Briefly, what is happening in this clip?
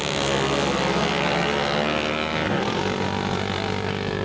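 Several dirt-track racing motorcycle engines running hard and revving up and down as the bikes lap the dirt oval, their pitch rising and falling as they pass and fade.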